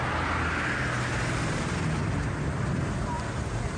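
Steady road traffic noise with a low engine hum, starting suddenly just before and holding level throughout.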